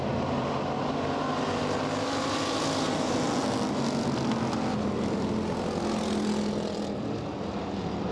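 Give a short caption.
Engines of several dirt-track stock cars racing around the oval: a loud, continuous drone of overlapping engine notes that rise and fall in pitch as the cars pass.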